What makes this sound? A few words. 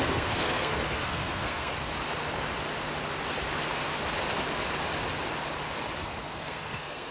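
ocean waves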